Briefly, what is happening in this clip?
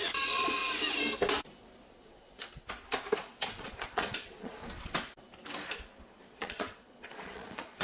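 Cordless drill-driver driving screws into particleboard cabinet panels.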